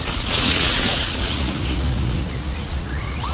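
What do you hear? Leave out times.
FTX Carnage RC truck with a brushless motor driving over wet leaves and mud.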